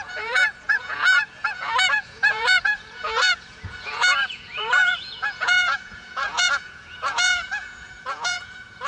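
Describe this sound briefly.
A flock of geese honking.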